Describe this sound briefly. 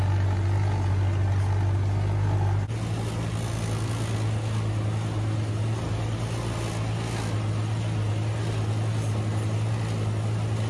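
Vehicle engine running steadily while driving, a low, even drone heard from inside the cab.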